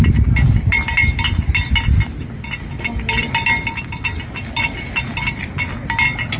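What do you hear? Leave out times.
Small metal bells clinking irregularly, many sharp ringing clinks.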